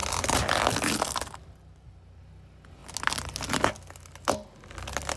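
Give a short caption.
Plastic disposable lighters and a wicker basket crushed under a car tyre.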